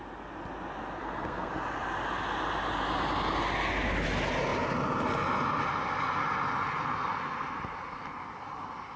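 A car passing on a road: tyre and engine noise swells to a peak about halfway through, drops in pitch as it goes by, then fades away.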